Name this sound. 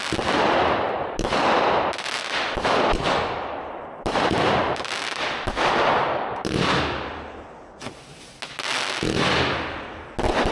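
fireworks cake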